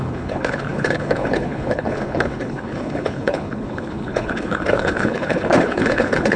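Electric moped ridden along a rough patched road: irregular light clicks and rattles over a faint steady whine, with one sharper knock about five and a half seconds in.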